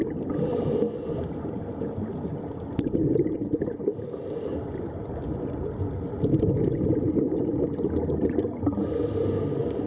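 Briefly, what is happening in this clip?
Scuba diver breathing through a regulator underwater.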